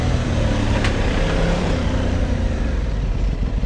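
Aprilia Tuono 660's parallel-twin engine, its note falling steadily as the rider rolls off and the bike slows, then settling into a low rumble with road and wind noise. A brief tick comes about a second in.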